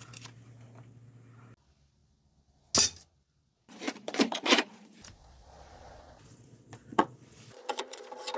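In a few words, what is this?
grinder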